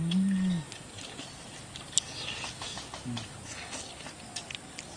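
A man's short voiced sound of enjoyment, about a second long, rising then falling in pitch, right at the start. Then scattered small clicks and smacks of two people biting and chewing roasted chicken legs, with a brief softer vocal sound about three seconds in.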